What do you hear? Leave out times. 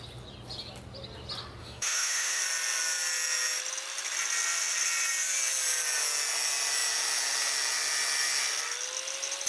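Handheld angle grinder running, cutting a small stainless steel tube and grinding its cut ends smooth.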